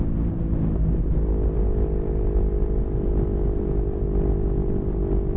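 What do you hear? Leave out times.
CFMoto 400NK's parallel-twin engine running at highway speed, heard from the rider's seat.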